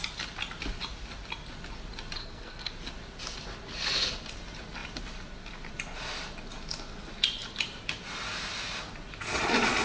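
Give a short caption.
Close-up eating sounds.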